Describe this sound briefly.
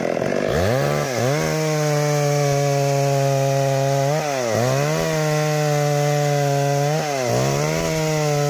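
Stihl MS 382 two-stroke chainsaw ripping lengthwise along a log.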